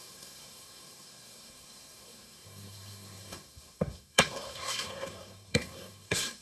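Mushrooms and onions sizzling quietly in a frying pan. About three and a half seconds in, a wooden spoon starts stirring them, with sharp knocks and scrapes against the pan.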